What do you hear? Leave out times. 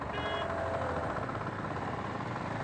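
Riding a motorcycle through road traffic.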